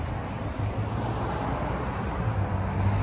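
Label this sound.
car traffic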